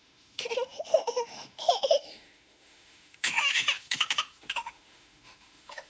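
Bursts of laughter: two short groups of pulses in the first two seconds, then a louder, brighter run of pulses from about three and a half to five seconds in.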